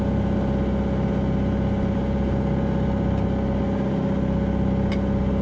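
An engine running steadily at idle, a low, even hum with no change in speed.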